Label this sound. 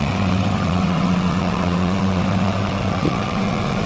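truck engine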